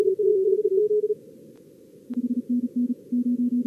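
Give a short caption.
Morse code (CW) sent at contest speed in SkookumLogger's practice mode, in bursts that alternate between a higher and a lower pitch. This is the interleaved audio of two radios. Band-limited receiver hiss runs underneath, with a few faint clicks.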